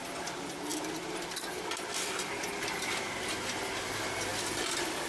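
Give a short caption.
A few sharp clicks and taps from handling a TV Yagi aerial's metal rod elements and clamps.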